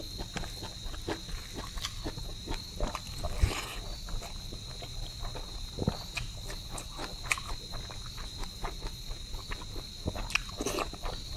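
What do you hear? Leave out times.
Close-miked eating sounds: wet chewing and lip smacking of rice, tin fish and silkworm pupae, with fingers squishing and mixing food on the plate. A steady high-pitched insect trill, like crickets, runs underneath.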